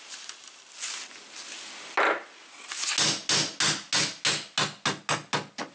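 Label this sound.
hammer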